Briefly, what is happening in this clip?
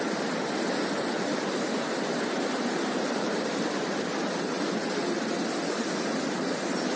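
Fast mountain river rushing over boulders in white-water rapids: a steady, unbroken rush of water at an even level.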